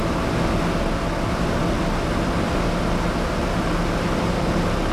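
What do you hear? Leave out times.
Alfa Romeo 4C's turbocharged 1.75-litre four-cylinder running hard at about 230–258 km/h, heard from inside the cabin over loud, steady wind and road noise.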